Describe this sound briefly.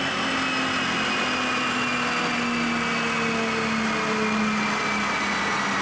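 Mercedes-Benz C450 AMG's twin-turbo V6 running on a chassis dynamometer through a Meisterschaft GTC stainless cat-back exhaust.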